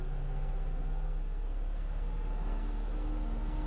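Bobcat compact tractor's diesel engine running, heard from inside the cab, its pitch climbing slowly as the throttle brings it up toward 2400 rpm.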